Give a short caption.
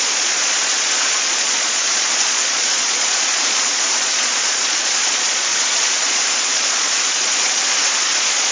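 Thin curtain waterfall splashing onto rocks: a steady, even hiss with almost no low rumble.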